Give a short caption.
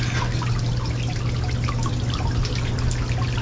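Water dripping and trickling irregularly over a steady low hum.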